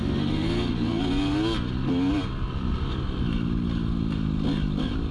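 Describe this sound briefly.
Motocross dirt bike engine heard up close from the rider's own bike, revving up and dropping back again and again as it accelerates, shifts and slows around the track.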